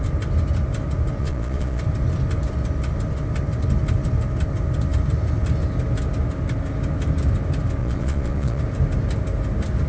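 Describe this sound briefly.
Cab noise of a ChS4 electric locomotive under way.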